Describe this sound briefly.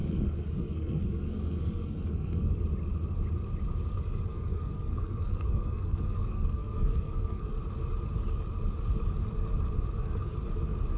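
Steady low rumble of riding a bicycle, wind buffeting the camera microphone with the tyres rolling on the path, and a faint steady hum higher up.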